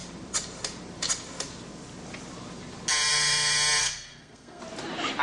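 A few sharp clicks of switchboard cord plugs being handled, then, a little past halfway, a loud steady buzz that lasts about a second and stops.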